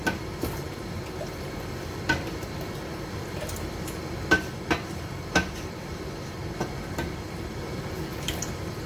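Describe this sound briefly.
Wooden spoon stirring thick curry in a stainless steel pot, knocking and scraping against the pot's sides in irregular clicks with a wet stirring sound.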